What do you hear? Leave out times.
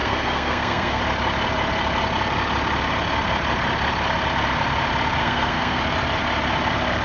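2010 International 7500 crane truck's Maxxforce 10 diesel engine idling steadily.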